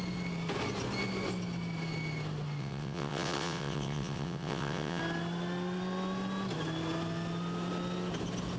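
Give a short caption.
Ford Fiesta R5 rally car's turbocharged four-cylinder engine heard from inside the cabin at stage pace. The revs rise and fall repeatedly with quick gear changes and braking dips, and a few sharp cracks come through.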